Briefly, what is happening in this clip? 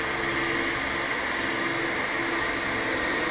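Hitachi cordless drill running steadily as it bores a hole through the side wall of a fridge.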